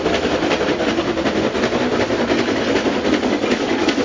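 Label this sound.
steam train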